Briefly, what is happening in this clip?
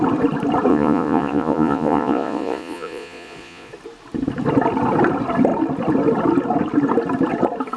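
Scuba diver breathing through a regulator underwater: a short thin hiss on each inhale.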